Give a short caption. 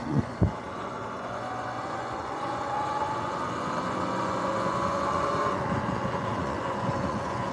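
Sur-Ron X electric dirt bike's motor and drive whining while riding, the pitch rising and falling with speed.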